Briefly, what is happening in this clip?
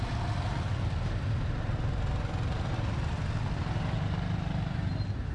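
Small motorbike engines running at low speed close by in a crowded street, a steady low rumble.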